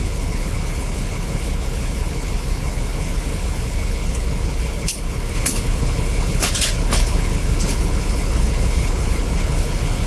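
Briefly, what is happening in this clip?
Steady low drone of running ship's engine-room machinery, with a few sharp metallic clinks from a ring spanner on the bolts of an electric pump motor's end cover.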